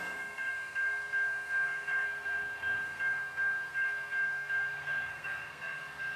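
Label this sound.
train horn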